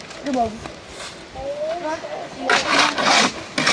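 A shovel scraping through cement mortar in a metal wheelbarrow: one rough scrape lasting under a second, about two-thirds of the way in, and another just starting at the end. Brief voices come before it.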